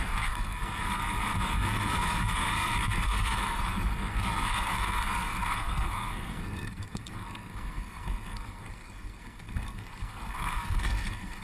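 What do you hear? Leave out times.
Downhill mountain bike rolling fast down a stony dirt trail: wind buffeting the camera microphone over the rattle of tyres and frame on the loose stones.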